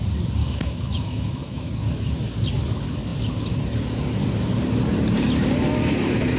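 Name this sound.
fish splashing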